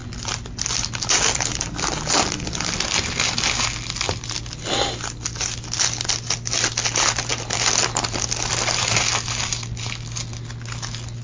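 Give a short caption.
Foil trading-card pack wrappers being torn open and crinkled by hand, in irregular bursts of crackling.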